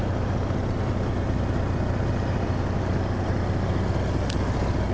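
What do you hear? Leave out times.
Fishing boat's engine running with a steady low hum, with a few sharp clicks scattered through.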